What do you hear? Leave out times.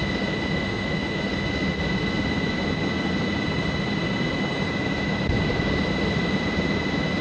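Aircraft engine drone with a constant high-pitched whine, steady and without any blasts.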